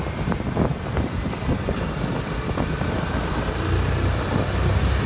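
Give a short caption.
Engine and road noise of a vehicle driving slowly through town traffic, with motorcycles and cars close by; the level swells and eases as they pass.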